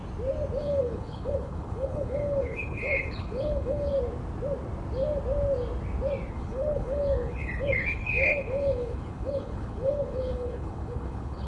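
A pigeon cooing: a low note with a rise and fall, repeated singly and in pairs about twice a second, stopping near the end. Small birds give brief high chirps twice.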